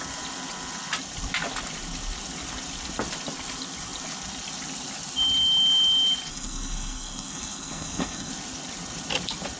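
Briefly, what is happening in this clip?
A relay or contactor clicks in.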